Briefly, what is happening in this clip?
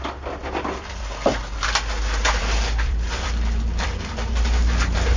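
Plastic packaging rustling, with knocks and clatter of parts being handled on a wooden workbench.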